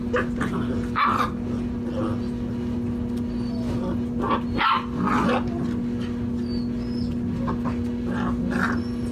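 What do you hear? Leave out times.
Basset hound puppies play-fighting, giving short, sharp yips and barks at irregular intervals.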